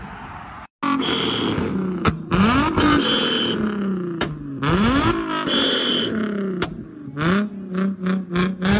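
A car engine revved hard while standing, its pitch rising and falling in repeated surges, with sharp exhaust pops and cracks as the exhaust shoots flames. Near the end it is blipped in quick, short revs, about two or three a second.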